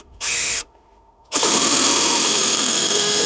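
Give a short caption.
Cordless DeWalt drill driving long screws down into wooden timbers.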